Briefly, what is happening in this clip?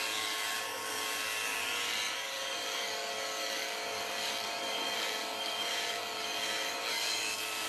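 Table saw running and ripping a thin wooden strip, fed through the blade by a power feeder.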